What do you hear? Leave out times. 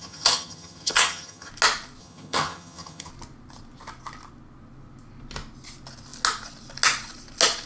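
Hands unwrapping and opening a trading card box: plastic wrapper crinkling and tearing amid handling noise.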